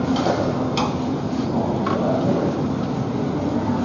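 Knife scraping the scales off a whole fish on a steel tray: steady scraping strokes with a few short clicks of the blade.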